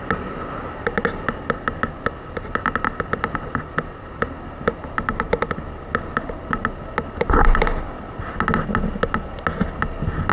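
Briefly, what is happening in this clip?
Close handling noise from leather motorcycle gloves being pulled on: rapid small clicks, taps and rustles.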